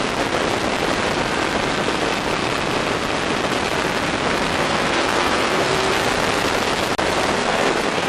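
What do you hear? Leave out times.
Steady, loud wind rush on the microphone of a moving motorcycle at speed.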